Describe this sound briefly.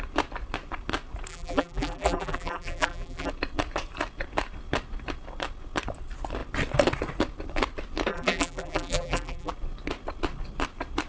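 Crackling and crunching close to a clip-on microphone: a box of chocolate balls in a plastic tray being handled and opened, and a chocolate ball being bitten and chewed, with many sharp crackles.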